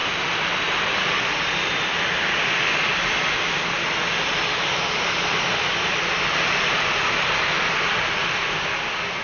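Airbus A350-1000's two Rolls-Royce Trent XWB-97 turbofans at takeoff thrust: a steady, loud jet engine noise as the airliner climbs away, fading out over the last couple of seconds.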